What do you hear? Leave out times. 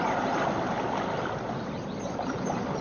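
Lake water splashing and sloshing as Sri Lankan elephants wrestle and play half-submerged.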